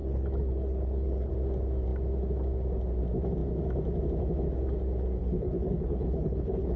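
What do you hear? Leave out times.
A vehicle engine running under way.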